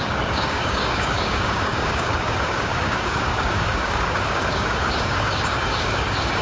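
Steady rush of flowing river water, with a small bird chirping in short repeated calls over it.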